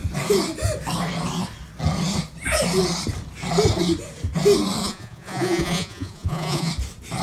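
Pug play-growling in short repeated bursts, about one a second, as it tugs at a pair of shorts.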